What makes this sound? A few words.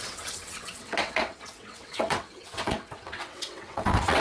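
pouring water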